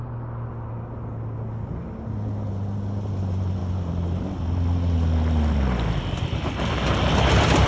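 A motor vehicle's engine running steadily, its pitch dropping about five seconds in, with noise building louder toward the end.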